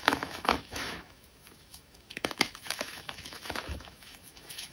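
Reformed gym chalk blocks being squeezed and broken apart in the hands, giving quiet, dry crunches and crackles that come in small clusters with short pauses between them.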